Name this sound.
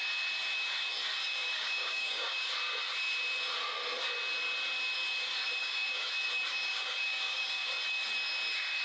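air blower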